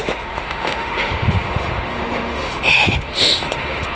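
Footsteps on gravel as someone walks, with faint scuffs and one short, louder sound about three seconds in.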